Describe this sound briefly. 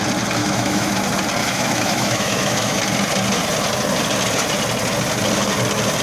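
Tractor-mounted reaper cutting standing wheat: the tractor's diesel engine runs steadily under the fast, even chatter of the reaper's reciprocating cutter bar.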